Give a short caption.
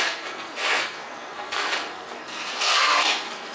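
Notched trowel spreading parquet adhesive over a bare subfloor.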